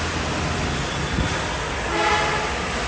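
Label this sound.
machine hum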